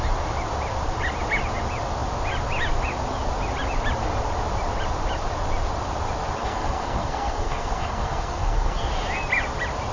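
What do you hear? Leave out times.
Ducks calling on a wetland.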